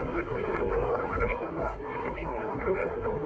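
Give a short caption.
A pack of spotted hyenas giggling, a dense overlapping chorus of short rising-and-falling cackles, as they mob a lioness.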